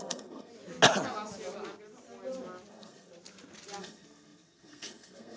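Low murmur of students talking in a classroom, with one loud cough about a second in.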